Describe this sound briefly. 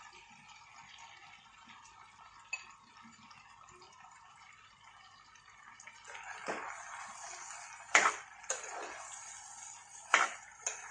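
Spoon stirring basmati rice into sautéed vegetables in an oiled pan, the stage where the dry rice is fried before water goes in. It scrapes, with sharp clinks and knocks against the pan, over a faint sizzle.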